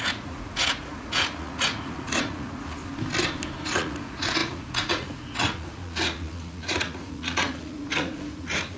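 Scissors snipping through cotton fabric in a steady run of cuts, about two snips a second.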